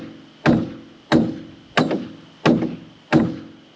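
Repeated blows driving a PVC conduit into its glued fitting: about seven evenly spaced strikes, roughly one every two-thirds of a second, the pipe ringing briefly after each.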